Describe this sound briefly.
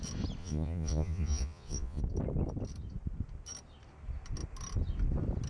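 Hand ratchet clicking in short, irregular runs as a tonneau cover's bed-rail clamp is tightened, over a low wind rumble on the microphone.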